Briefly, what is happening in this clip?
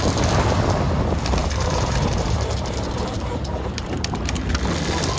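Wind rumbling on the microphone on a drifting boat, with scattered faint clicks.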